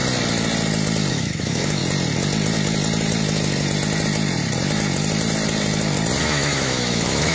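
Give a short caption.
Kawasaki TD40 small two-stroke engine running, its speed rising and falling repeatedly as it is revved.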